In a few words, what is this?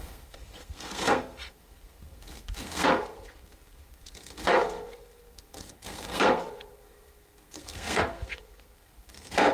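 knock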